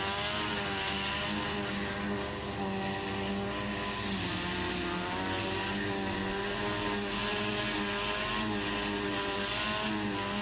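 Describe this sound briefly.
John Deere 7300 self-propelled forage harvester running under load as it chops grass and blows it into a trailer, its engine drone mixed with a tractor engine running alongside. The drone is steady and loud.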